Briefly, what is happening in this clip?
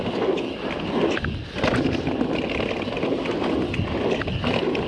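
Guerrilla Gravity MegaTrail mountain bike coasting fast down a dirt singletrack: tyres rolling over dirt and roots with a continual clatter of short knocks and rattles from the bike.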